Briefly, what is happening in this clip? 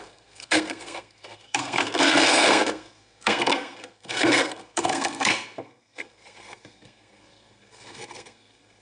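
Thick frost being scraped off the inside walls of a freezer with a scraper, in quick repeated strokes.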